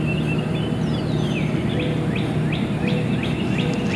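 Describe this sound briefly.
Songbirds singing: a short trill.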